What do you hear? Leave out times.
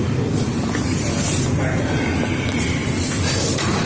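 Kyocera desktop laser printer starting up.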